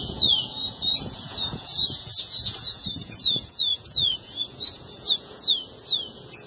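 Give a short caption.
Rufous-collared sparrows (tico-tico) calling in quick runs of sharp, high, downward-slurred notes. The runs come in several bouts.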